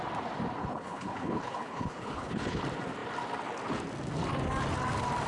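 Electric Pro Boat Miss Geico RC speedboat, on a 6-cell LiPo, running at speed on open water: a thin motor whine over the steady hiss of the hull and spray, with wind noise on the microphone. The whine grows louder from about four seconds in, then drops away suddenly near the end.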